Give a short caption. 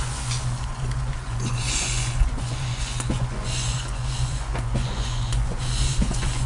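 Close-up chewing of a bite of sandwich: scattered small wet mouth clicks and smacks over a steady low hum.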